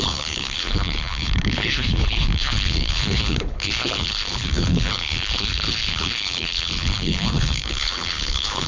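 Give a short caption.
Wind buffeting the microphone over splashing, hissing water from a kayak moving on the sea.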